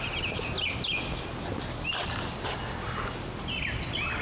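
Small birds chirping in the background, in several short bursts of quick high calls over faint outdoor ambience.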